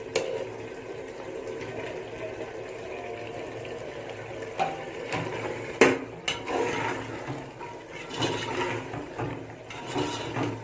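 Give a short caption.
Raw chicken pieces tipped from a plate into an aluminium pot of wet masala, with a few sharp clinks of a metal slotted ladle against the pot.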